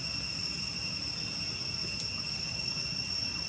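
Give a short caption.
Steady high-pitched insect drone, two unbroken whining tones, over a low background rumble, with a couple of brief faint clicks.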